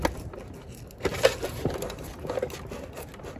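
Thin protective plastic film being peeled off a vacuum cleaner's base plate: faint crinkling and tearing crackles, with a few sharper crackles spread through.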